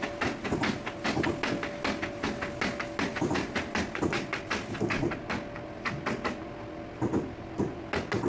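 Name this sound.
tapping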